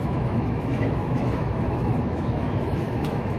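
Steady low rumbling background noise in a gym, even and unbroken, with no distinct events.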